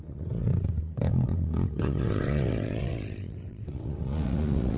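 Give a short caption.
Racing quads (sport ATVs) passing one after another on a dirt track, their engines revving up and dropping off as the riders work through the throttle. The engine pitch rises and falls as each quad comes by, several passes in a row.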